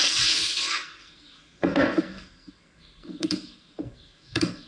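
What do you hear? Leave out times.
Unboxing handling noise: a paper insert and cardboard box rustling and sliding on a table, with scattered light knocks and taps as the Magic Mouse 2 and the box are handled and set down.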